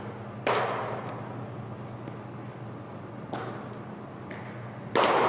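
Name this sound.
baseball impact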